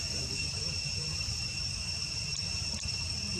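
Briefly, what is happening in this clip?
Steady, high-pitched drone of insects.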